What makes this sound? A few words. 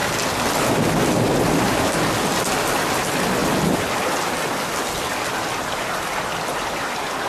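thunderstorm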